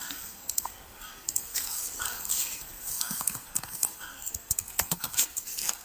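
Computer keyboard typing: a run of quick key clicks, densest about four and a half seconds in, mixed with mouse clicks.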